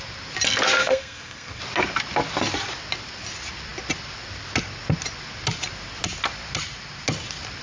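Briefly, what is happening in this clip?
Irregular sharp chopping knocks, a blade or tool striking something wooden, sometimes singly and sometimes in quick runs. A few longer scraping or rustling sounds come between them.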